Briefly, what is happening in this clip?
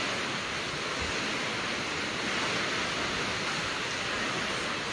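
Typhoon wind and heavy rain: a loud, steady rushing hiss that swells slightly with the gusts.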